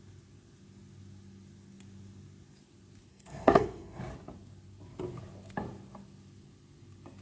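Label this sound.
spatula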